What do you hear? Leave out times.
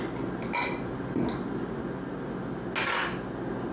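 A metal screw lid being twisted off a glass jar of marinated mushrooms.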